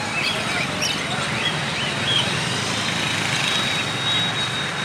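A vehicle engine running steadily, a low rumble under a continuous outdoor din.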